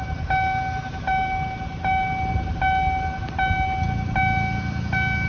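Railway level-crossing warning bell ringing in a steady rhythm, a little over one clear ding a second, signalling that the barriers are down for an approaching train. Under it runs the low rumble of idling road vehicles.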